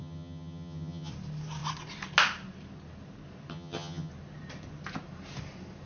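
A large paperback book being handled: paper rustling, then a brief loud swish of pages as the book is closed and set down on a stack of books about two and a half seconds in, followed by a few light taps and brushes of paper. A low steady hum runs underneath.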